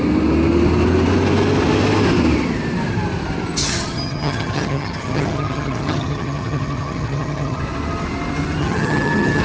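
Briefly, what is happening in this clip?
Automated side-loading garbage truck with a compressed-natural-gas engine pulling up and working its arm to lift and tip recycling carts. The engine revs up and down repeatedly, with sharp clanks from the arm and carts and short hisses of air.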